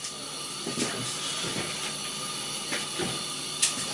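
A fridge door is opened, with a few soft knocks and clicks of handling, over a steady background hiss and hum.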